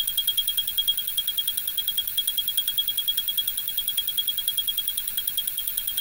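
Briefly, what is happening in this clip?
Zenith Chronomaster Sport's El Primero 3600 automatic chronograph movement ticking.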